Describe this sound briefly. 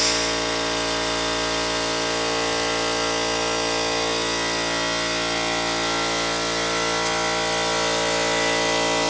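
Air-driven rotor of a Sperry train gyroscope spinning on compressed air.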